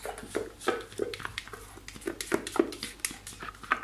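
Spatula scraping whipped egg white out of a Thermomix's stainless-steel mixing bowl into a ceramic bowl: an irregular run of short scrapes and taps against the metal, several a second.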